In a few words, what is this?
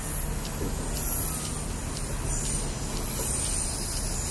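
siren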